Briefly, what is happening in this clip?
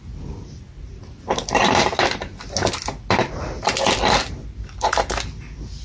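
Jewelry being handled on a tabletop.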